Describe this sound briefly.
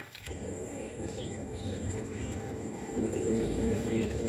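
Countryside ambience.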